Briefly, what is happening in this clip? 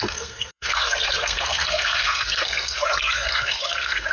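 Water running and splashing steadily, the trickle of a small garden waterfall falling into a pond.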